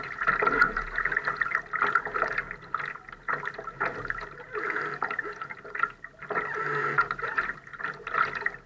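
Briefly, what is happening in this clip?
Water lapping and gurgling against the hull of a Laser sailing dinghy sailing in light air, with many small ticks and splashes.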